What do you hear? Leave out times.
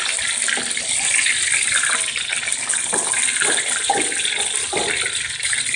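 Chicken pieces deep-frying in hot oil in a steel wok, a steady sizzling hiss.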